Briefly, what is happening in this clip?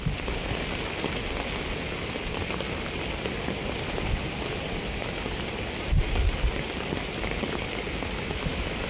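Steady rain falling on a surface, an even fine hiss with scattered drop ticks.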